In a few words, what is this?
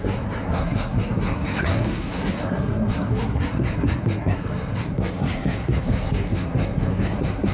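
marker on paper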